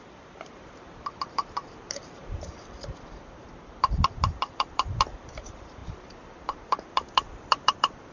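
Light clicks and taps of a wooden spoon against a plastic cup and a clay mortar as a chopped chilli-garlic mixture is scraped into the mortar. They come in three quick runs of several taps each.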